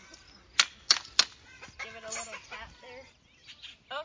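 Three sharp knocks in quick succession about a second in, followed by about a second of wavering, voice-like calls.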